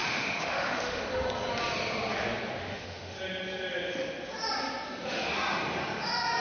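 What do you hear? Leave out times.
Indistinct voices of other people talking in a large, echoing hall.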